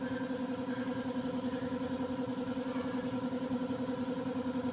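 A motor running steadily at an even pace: a constant hum with a fast, regular pulse.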